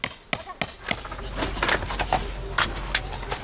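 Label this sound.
knocking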